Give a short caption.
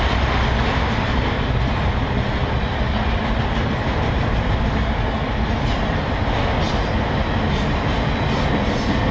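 Freight train of autorack cars rolling past, a steady noise of steel wheels on rail.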